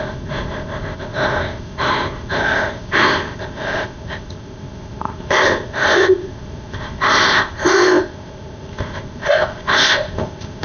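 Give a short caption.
A woman's heavy, ragged breathing.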